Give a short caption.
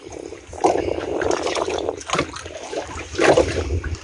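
Water lapping and splashing against the side of a small boat, with a few sharp knocks.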